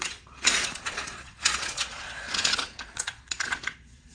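Toy trains and wooden track pieces being handled, clicking and clattering in several clusters of quick knocks about a second apart.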